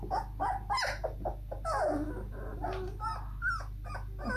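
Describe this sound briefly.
A litter of three-week-old German Shepherd–Labrador cross (Sheprador) puppies whining and squeaking in many short, high calls that overlap.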